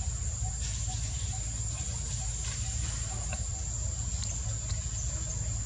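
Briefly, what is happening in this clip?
Steady high-pitched insect drone, with scattered faint clicks and a low rumble underneath.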